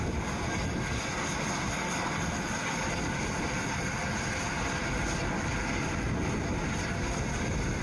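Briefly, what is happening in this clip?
Mount Washington Cog Railway steam locomotive working hard up a steep grade, its exhaust and escaping steam making a loud, steady rushing noise.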